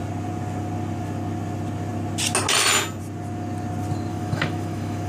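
A brief clatter of a kitchen utensil against a hard surface about two and a half seconds in, then a faint click, over a steady low hum.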